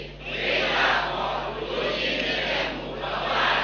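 Many voices chanting together in unison, loud and reverberant, rising and falling in phrases: a congregation's group recitation.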